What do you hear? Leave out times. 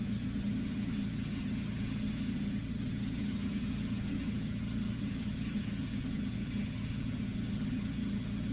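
A steady machine hum on one low pitch, unchanging throughout, over a faint hiss.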